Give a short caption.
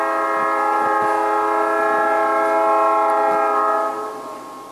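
A locomotive's Nathan P3 air horn blaring for a grade crossing.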